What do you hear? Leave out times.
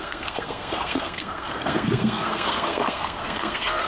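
Creek water sloshing and splashing as a log jam is worked loose at a culvert mouth, with sharp snaps and knocks of sticks and branches being pried and broken.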